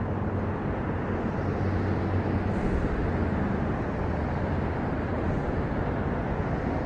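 Steady low rumble of distant road traffic, even in level throughout.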